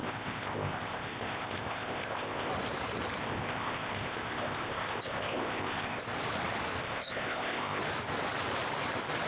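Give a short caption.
Water and waves sea ambience, a steady hiss of water that fades in and slowly grows louder.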